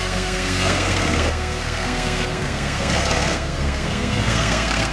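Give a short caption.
Truck-mounted drum wood chipper running under load, its spiked feed rollers drawing a log into the drum.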